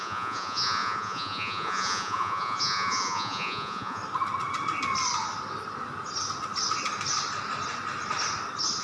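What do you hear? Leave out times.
Birds calling: short high chirps repeat throughout.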